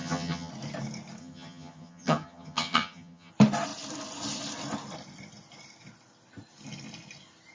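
Water draining and trickling in a stainless-steel sink, with a few sharp metal clanks of a steel bowl and mesh strainer against the sink between about one and a half and three and a half seconds in. Then a tap runs briefly over hands and the sound dies away.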